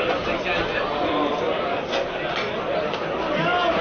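Indistinct background voices at a football ground, low chatter under an open commentary mic, with two sharp clicks a little past halfway.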